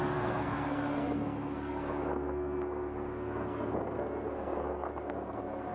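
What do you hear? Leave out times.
Jet airliner engines running: a steady hum of several tones over a rushing noise.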